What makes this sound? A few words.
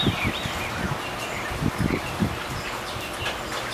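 birds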